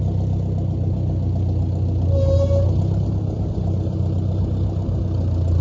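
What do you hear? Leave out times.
Ford Jubilee (Ford NAA) tractor's four-cylinder gasoline engine running steadily while the tractor moves a log on its rear forks.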